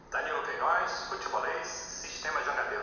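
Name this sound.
voice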